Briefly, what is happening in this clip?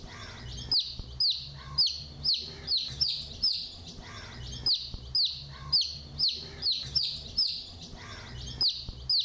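Young chicks peeping.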